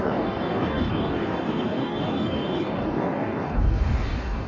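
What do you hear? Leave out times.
Steady loud rushing noise.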